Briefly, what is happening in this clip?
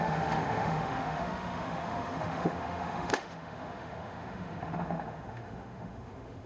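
Machine spindle running a power-tapping cycle.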